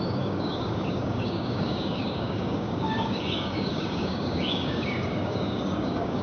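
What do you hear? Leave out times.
Small birds chirping over and over in short, high calls that often drop in pitch, over a steady low background noise.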